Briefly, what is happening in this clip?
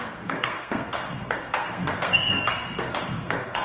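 Table tennis rally: the celluloid-type ball clicks quickly off rackets and table in a steady, fast rhythm.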